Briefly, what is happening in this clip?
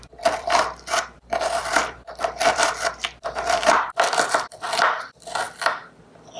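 Tiny knife quickly chopping a small red onion on a miniature wooden cutting board.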